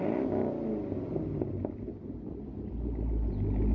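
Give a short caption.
Chevrolet Camaro SS's V8 idling steadily, heard at the exhaust.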